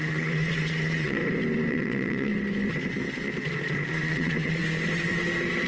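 Onboard sound of a vehicle under way: its engine runs steadily under wind and road rush, with a steady high whine underneath. The engine note dips briefly about a second in, then picks up again.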